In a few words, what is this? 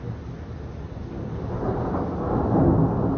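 thunder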